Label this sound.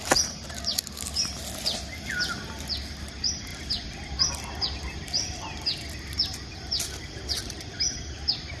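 bird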